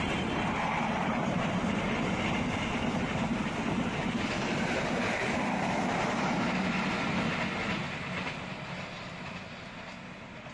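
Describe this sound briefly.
Diesel-electric locomotive and a long string of stainless-steel passenger coaches passing at speed on the rails.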